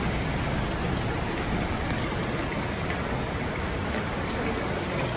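Steady rush of water from a small rock waterfall spilling into a garden pond.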